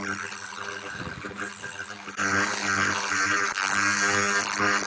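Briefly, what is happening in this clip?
Die grinder running steady and grinding back corroded metal on a Volvo marine engine's exhaust manifold.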